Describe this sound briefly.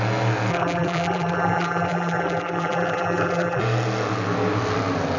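V-8 engine of an International pulling tractor running at high revs under full load as it drags a weight-transfer sled.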